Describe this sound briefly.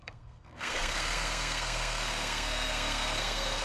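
Porter-Cable Tiger Saw reciprocating saw with a Diablo automobile-dismantling blade cutting through the steel shell of a water heater tank.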